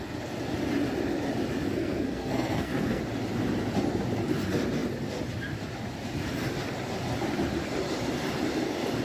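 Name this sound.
freight train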